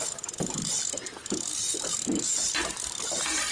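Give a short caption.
Fishing reel being wound in while a fish is played on the rod: a continuous ratcheting whir from the reel's gears, with irregular knocks.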